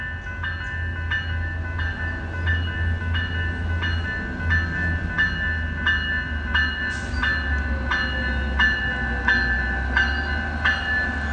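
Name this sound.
crossing bell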